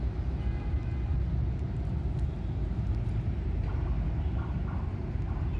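Steady low rumble of road traffic on an elevated toll road.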